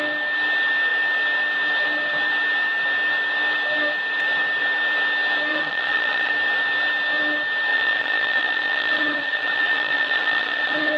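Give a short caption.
Three-head CNC router spindles running at a steady high-pitched whine while the router bits engrave grooves into a wooden door panel.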